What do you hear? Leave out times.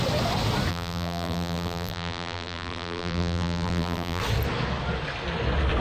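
Water rushing and splashing through a water-park tube slide and the spray pool, water dashing close against the microphone.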